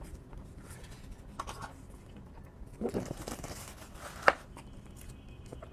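Plastic dessert packaging being handled and opened: a stretch of rustling and crinkling, ending in one sharp snap of plastic about four seconds in.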